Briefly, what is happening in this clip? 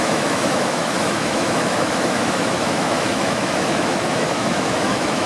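Merced River whitewater rapids rushing over granite boulders.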